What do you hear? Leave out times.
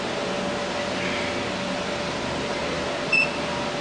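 Iron weight plates clinking on a loaded curl bar during biceps curls.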